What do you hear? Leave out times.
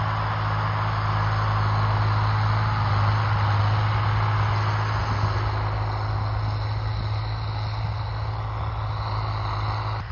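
Zetor Crystal 12045 tractor's six-cylinder diesel engine running steadily under load while pulling a harrow: a deep, even drone.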